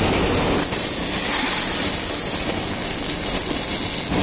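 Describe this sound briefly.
Robotic arc welding: a continuous hiss and irregular crackle from the welding arcs, with a steady high whine over the workshop noise.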